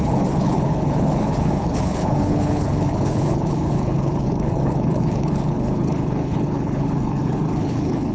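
Portable drum concrete mixer's engine running steadily while the drum is tipped to pour out wet concrete.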